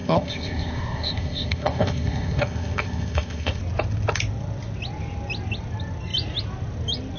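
A chick peeping over and over in short, high, rising cheeps, while a hen gives a few low clucks in the first half, the loudest about half a second in. A steady low hum runs underneath.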